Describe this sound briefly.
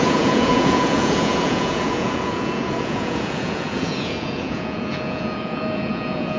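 Newag Impuls electric multiple unit pulling into the platform and slowing to a stop.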